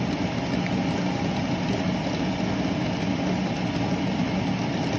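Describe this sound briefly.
Water at a rolling boil in a small stainless steel saucepan of eggs on an electric burner: a steady, low bubbling rumble.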